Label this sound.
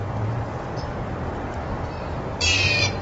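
bird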